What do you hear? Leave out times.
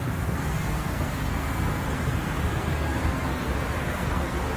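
Paint-booth ventilation running with a steady low hum, under the hiss of a compressed-air paint spray gun. The hiss drops away briefly a few times as the trigger is let off between passes.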